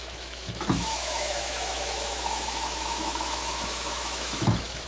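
Kitchen faucet running into an empty food can, filling it with water. The tap comes on sharply about a second in and is shut off about a second before the end, with a knock at each end.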